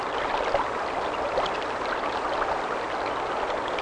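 Shallow stream water rushing steadily around wading legs, with many small splashes and gurgles.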